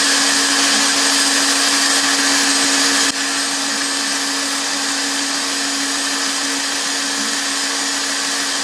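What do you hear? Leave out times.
A steady electric motor whir with a constant low drone.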